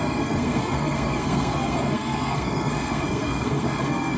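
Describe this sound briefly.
Gas brazing torch flame burning steadily with a continuous rushing hiss as it heats the pinched-off copper process tube of a refrigerator compressor to braze it shut, the final sealing step after the refrigerant charge.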